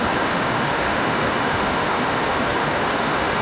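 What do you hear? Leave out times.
John Deere 9410 tractor's diesel engine running steadily just after start-up, run to check the newly fitted water pump and hoses for coolant leaks.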